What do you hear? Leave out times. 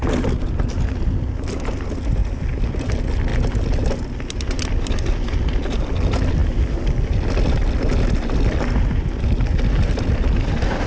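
A Specialized Stumpjumper mountain bike being ridden on a dirt trail: low wind buffeting on the microphone over tyre rumble, with frequent short rattles and clicks from the bike over bumps.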